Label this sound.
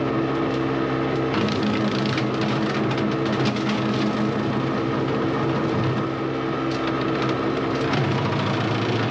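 tractor engine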